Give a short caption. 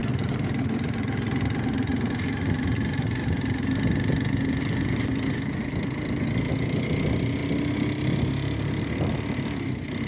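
Rickshaw engine running steadily as the rickshaw drives along a road, heard from on board.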